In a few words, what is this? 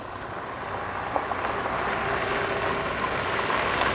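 car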